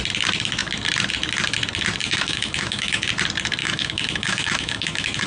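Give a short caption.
Fast, continuous typing on a custom 60% all-aluminium mechanical keyboard with a stainless steel bottom weight and GMK Coral keycaps, in a timed typing test at about 140 words per minute.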